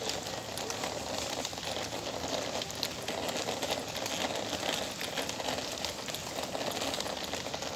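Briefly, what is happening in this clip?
Small hard wheels of a kick scooter rolling over wet asphalt, a steady rumble with a constant rattle and scattered clicks.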